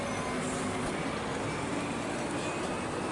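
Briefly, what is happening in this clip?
Heavy Scania tractor-trailer trucks, each hauling a dismantled excavator section, running toward the camera, their diesel engines and tyres making a loud continuous noise.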